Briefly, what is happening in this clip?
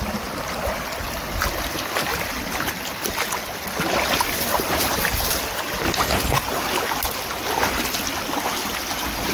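Small shallow stream flowing over a sandy bed, a steady rush of water.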